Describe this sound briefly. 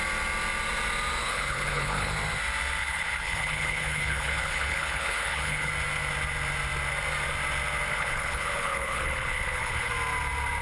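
Sport bike engine running at speed on track, heard from a camera mounted low on its fairing over heavy wind rush.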